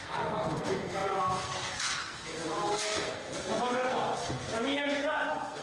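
About four short shouted commands from men of an armed tactical team, echoing in a large bare concrete room, with footsteps and scuffs on the hard floor between them.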